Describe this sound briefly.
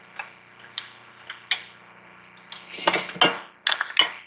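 Makeup compacts and a brush being handled on a tabletop: a series of sharp clicks and clinks.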